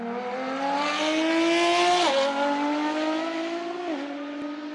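A car engine accelerating hard through the gears. The note climbs steadily and drops sharply twice, about two and four seconds in, as it changes up a gear.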